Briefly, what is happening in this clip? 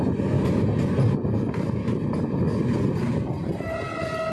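Indian Railways train running with steady rail noise.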